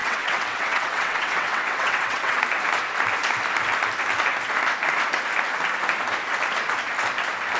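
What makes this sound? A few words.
applause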